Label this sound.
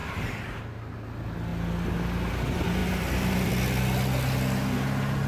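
truck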